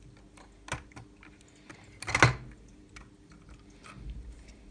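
Plastic building-brick toy truck being handled: small clicks and clatters of plastic parts as the cab is pulled off its trailer, with a louder clack about two and a half seconds in.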